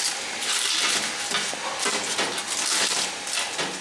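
Soft crinkling and scraping of aluminium foil on a baking sheet as hands and a metal spoon work butter onto roasted garlic bulbs. There are a handful of short, faint rustles.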